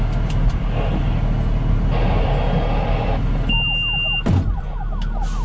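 Fire engine idling in the station bay with a steady low rumble. A single high, steady beep sounds for just under a second about three and a half seconds in, and a sharp burst follows right after it.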